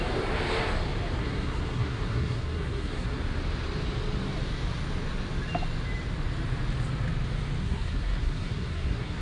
蘆竹區公所站, Luzhu Dist., Taoyuan City - At the bus station
At the bus station, Birds sound, traffic sound